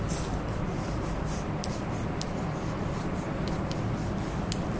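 Writing: a series of short, irregular scratchy strokes over a low, steady room hum, as something is written down during a pause in a lecture.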